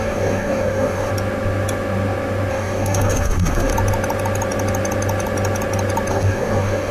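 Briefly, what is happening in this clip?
Computer mouse and keyboard clicks over a steady electrical hum.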